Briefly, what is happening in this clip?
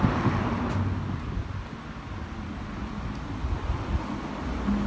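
Road traffic.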